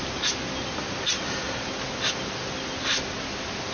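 Edge of a dry pastel stick scratched across rough-textured pastel paper in quick strokes: a short, dry scratch about once a second.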